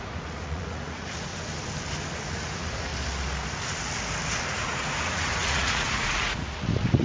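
Outdoor street ambience: a low steady rumble under a rushing hiss that builds over several seconds, then cuts off abruptly near the end, followed by brief louder, uneven sounds.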